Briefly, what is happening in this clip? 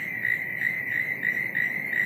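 A chorus of crickets chirping, a continuous, finely pulsing trill.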